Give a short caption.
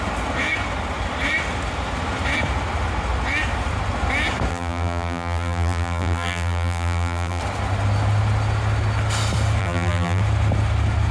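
Ducks quacking.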